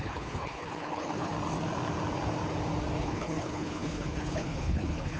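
A motor vehicle's engine running close by, with a steady low hum.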